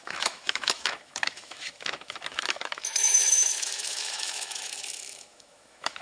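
Foil coffee bag crinkling as it is pulled open, then whole roasted coffee beans poured in a stream into an electric coffee grinder's hopper for about two seconds. Two light knocks follow near the end.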